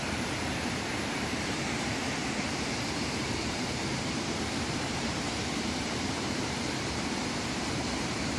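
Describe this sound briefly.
Steady rushing of Štrbački buk, a wide, multi-tiered travertine waterfall on the Una River, its water pouring over the drops as an even, continuous wash of noise.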